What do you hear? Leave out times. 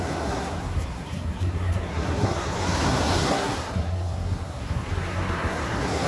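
Small sea waves washing onto a sandy shore.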